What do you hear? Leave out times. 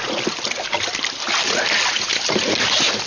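Water splashing and sloshing against a kayak's hull, with many short irregular splashes.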